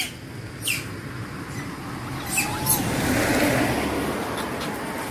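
A vehicle passes on the road: its noise swells to a peak about three and a half seconds in, then fades. Over it, short high chirps that drop quickly in pitch sound several times.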